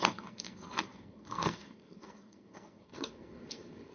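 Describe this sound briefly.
Curved iron scraper scraping the soft white flesh out of a halved ash gourd.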